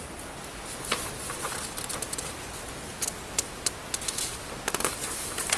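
Paper rustling and handling, with scattered light clicks and taps, as notebook pages and a loose sheet are moved.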